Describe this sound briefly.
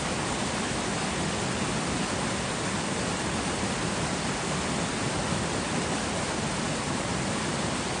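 Mountain stream rushing and splashing over boulders, a steady full rush of white water.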